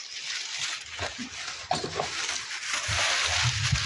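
Thin plastic carrier bag rustling and crinkling as hands rummage in it, with wind buffeting the microphone.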